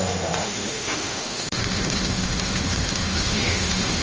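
Fried rice sizzling in a hot round iron pan on a tabletop gas burner while a metal spatula chops and stirs it, clicking and scraping against the pan.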